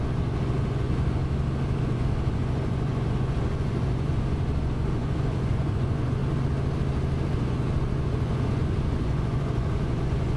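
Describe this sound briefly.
Robinson R44 helicopter in cruise flight heard from inside the cockpit: the loud, steady drone of its rotors and six-cylinder Lycoming piston engine, with a strong low hum that does not change.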